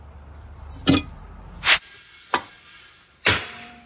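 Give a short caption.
Hand tools and metal jet pump parts of a Yamaha WaveRunner III clicking and clanking as screws are worked out and the pump is taken apart: irregular sharp clicks and knocks, some with a short metallic ring.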